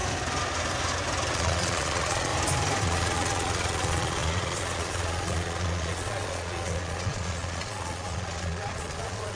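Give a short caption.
Tractor diesel engine running steadily under a light load while pulling a 20-disc harrow through the soil, with a continuous low rumble under a broad hiss.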